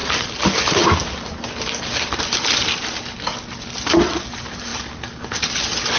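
Clear plastic bag and tissue paper crinkling and rustling as a wrapped gift is pulled out and unwrapped by hand, with one louder, sharper crackle about four seconds in.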